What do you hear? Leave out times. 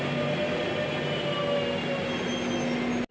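Madrid Metro electric trains' traction motors whining over rail running noise.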